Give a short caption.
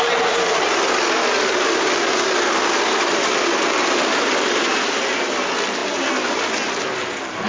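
A pack of NASCAR Cup race cars' V8 engines running at speed past the grandstand, a loud dense engine roar whose pitch falls slowly as the cars pass and pull away.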